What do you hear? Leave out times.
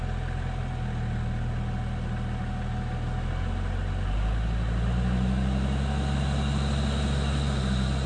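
Toyota Land Cruiser HZJ73's 1HZ inline-six diesel running steadily at low revs while the truck crawls over a rough dirt trail.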